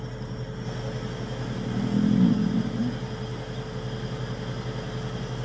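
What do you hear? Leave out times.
Steady low background hum.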